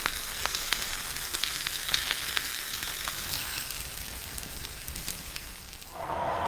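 Back bacon and eggs sizzling in a frying pan, a steady hiss with small pops. About six seconds in it gives way to a different, lower steady hiss.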